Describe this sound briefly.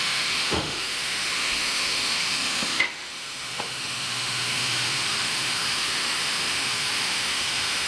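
Compressed air hissing steadily as a tire is inflated and its bead seated on the wheel with a Cheetah bead-seater tank.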